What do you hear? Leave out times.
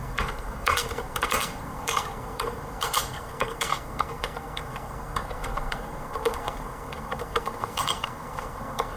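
Typing on a freshly built Tex Yoda II mechanical keyboard with Cherry MX Silent Red switches, tried out to check that it works. Keystrokes come irregularly, singly and in short runs with pauses between.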